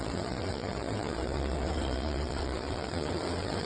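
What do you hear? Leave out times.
Steady machinery noise on a compression molding shop floor.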